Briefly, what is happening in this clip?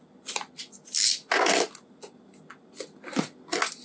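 Phone box and packaging being handled during an unboxing.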